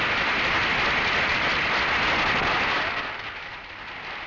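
Crowd applause, a dense hiss of many hands clapping that holds for about three seconds, then fades.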